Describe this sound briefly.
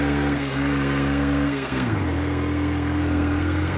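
A Honda Super Cub C50's small four-stroke single-cylinder engine labours up a steep hill at walking pace.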